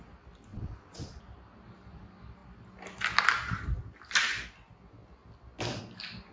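Short scraping and rustling handling noises on a tiled floor as baby macaques play around a plastic toy loader and its cardboard box: a cluster of scrapes in the middle and one more shortly before the end.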